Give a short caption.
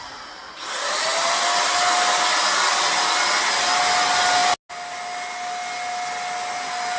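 Small electric motor of a handheld disinfectant sprayer running with a steady whine and air rush.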